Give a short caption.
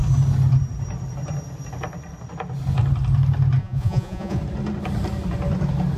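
The Mirage volcano show erupting.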